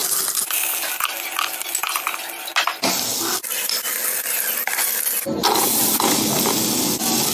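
Beef short ribs searing in hot oil in an electric pressure cooker's metal inner pot, sizzling steadily, with metal tongs clicking against the pot as the pieces are turned. After a cut about five and a half seconds in, the sizzling is louder, with chopped onions in the pot.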